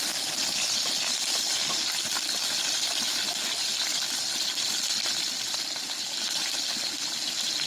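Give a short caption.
River water rushing and gushing, with scattered sharp clicks.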